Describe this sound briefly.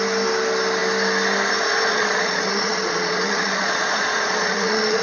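Bissell PowerForce bagless upright vacuum running on carpet.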